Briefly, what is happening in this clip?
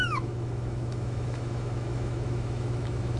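Newborn kitten mewing.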